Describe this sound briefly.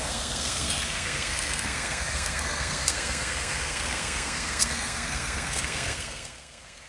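Wind buffeting a phone's microphone.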